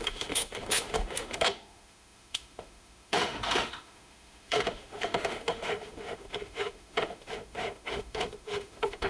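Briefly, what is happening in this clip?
A socket ratchet clicking as two bolts are backed out with a 10 mm deep socket.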